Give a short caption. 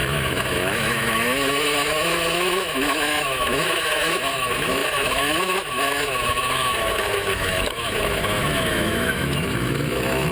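Yamaha YZ125 two-stroke motocross engine revving up and down again and again as it is ridden through the gears, heard close up from a handlebar-mounted camera.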